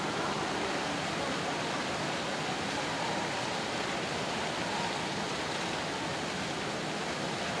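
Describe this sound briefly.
Indoor fountain's water jets splashing down into the basin, a steady, even rush of falling water, with a faint murmur of voices behind it.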